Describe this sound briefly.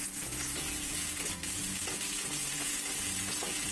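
Chopped onion sizzling in hot mustard oil with cumin seeds in a steel kadai (wok).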